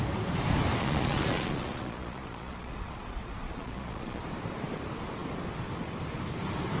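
Surf washing onto a sandy beach. A wave breaks and rushes up the sand about a second in, then the wash settles into a steady hiss.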